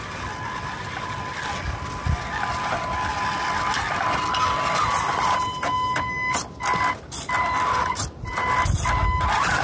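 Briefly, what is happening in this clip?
An RC crawler's electric drivetrain whines steadily at a high pitch, growing louder as the truck approaches.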